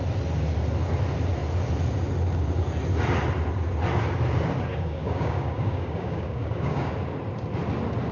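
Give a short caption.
Electric commuter train running through a tunnel, heard from inside the car.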